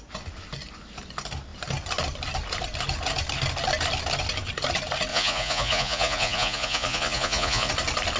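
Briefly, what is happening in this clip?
Wire balloon whisk mixing sugar into egg whites in a glass bowl.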